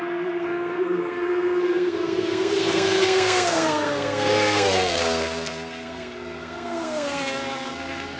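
Superbike racing motorcycle at high revs, its engine note steady as it approaches and loudest as it passes close by. About halfway through the pitch drops in a long slide, and it drops again a couple of seconds later as the bike heads away.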